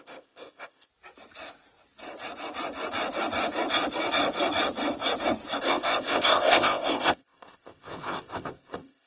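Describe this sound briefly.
A hand tool scraping and rasping on wood in runs of quick strokes, broken by short pauses.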